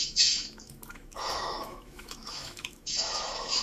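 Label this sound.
footsteps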